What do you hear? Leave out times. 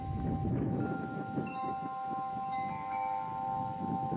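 Tubular wind chimes ringing.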